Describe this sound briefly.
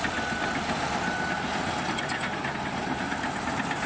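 Diesel engines of heavy earthmoving machinery running steadily, with reversing alarms beeping over them.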